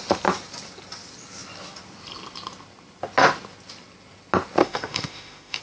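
Close-up mouth sounds of a man chewing boiled sausage (sardelka): short wet clicks and smacks, three in quick succession at the start, a louder one about three seconds in, and a quick cluster a second later.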